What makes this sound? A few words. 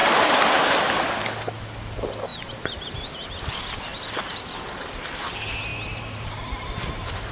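stream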